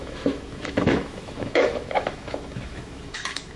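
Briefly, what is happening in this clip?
Plastic shrink wrap crinkling and tearing as it is peeled off a cardboard iPad box, with scattered taps and clicks as the box is handled and opened.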